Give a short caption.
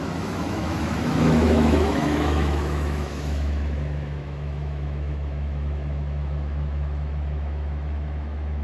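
Heavy coal trucks' diesel engines running on the road: a low engine rumble.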